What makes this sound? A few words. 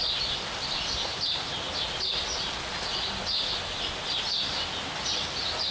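rain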